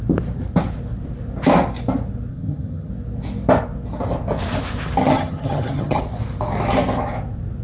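Bernese mountain dog puppy chewing and carrying a crumpled plastic bottle: irregular plastic crinkles, crunches and knocks, with a longer stretch of crackling about six and a half seconds in.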